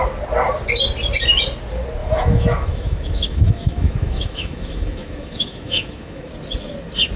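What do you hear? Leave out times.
Pigeons cooing in a low, wavering series.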